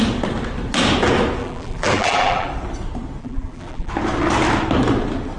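Hard objects knocking and clattering inside a plastic bucket as someone rummages through it: three sharp knocks about a second apart, the last ringing briefly, then softer rustling and scraping near the end.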